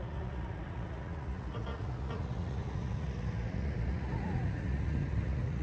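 Heavy truck engine rumbling, getting steadily louder as it draws closer.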